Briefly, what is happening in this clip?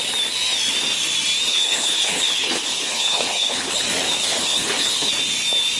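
Electric drill with a mixing paddle stirring a thick grey mix in a plastic bucket, running steadily with a high, slightly wavering whine.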